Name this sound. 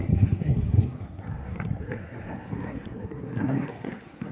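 kayak paddle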